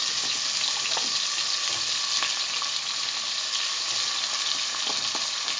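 Chopped zucchini and carrots frying in oil in a stainless steel pot: a steady sizzle, with a few faint clicks.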